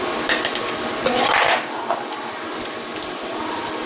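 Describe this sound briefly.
A kitchen utensil clinking and scraping against a plate while sweet corn kernels are tossed in flour: a few short clatters.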